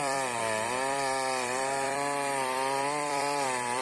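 Gasoline chainsaw cutting into a tree trunk, the engine running at high speed. Its pitch dips about half a second in as the chain bites, then recovers and wavers up and down as the cut goes on.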